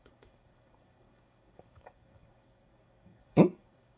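A few faint computer-mouse clicks, then a single short, loud vocal sound like a hiccup or a clipped 'hm' near the end.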